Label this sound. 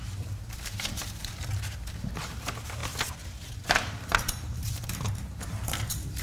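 handling noise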